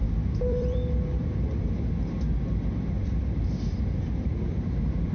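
Steady low roar of an airliner's engines and airflow, heard inside the passenger cabin during the descent. A steady mid-pitched whine joins just under a second in and holds on beneath it.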